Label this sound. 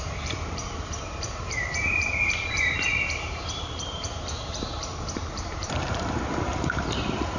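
bird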